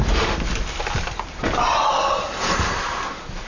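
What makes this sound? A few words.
rustling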